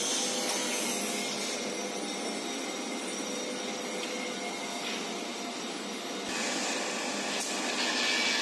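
Woodworking machinery and dust extraction running in a wood-handle factory: a steady mechanical whirr and hiss that grows louder about six and a half seconds in.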